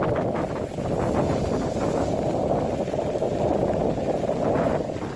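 Strong thunderstorm wind blowing over the microphone: a loud, steady rush of wind noise, heaviest in the low end.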